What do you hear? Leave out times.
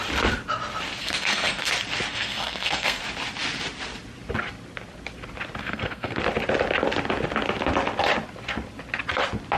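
Plastic packaging handled close up: bubble wrap and plastic sleeves crinkling and crackling with quick clicks and rustles.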